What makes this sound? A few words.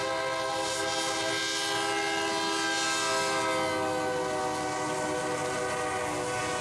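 train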